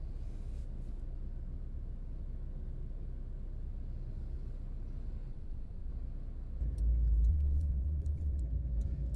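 Steady low rumble inside a car, which grows louder and deeper about six and a half seconds in as the car moves off.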